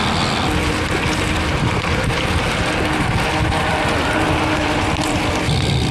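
Steady wind rush on the microphone and tyre noise from a road bike riding along, with a couple of faint sharp clicks.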